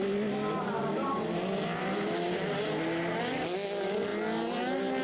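Several autocross racing engines running hard at once, their pitch rising and falling as the drivers rev and shift through the corners of a dirt track.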